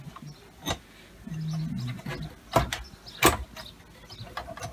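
Sheet-metal computer casing panels being handled and fitted back onto an opened all-in-one desktop: a few sharp metallic clicks and knocks, the loudest about three and a half seconds in.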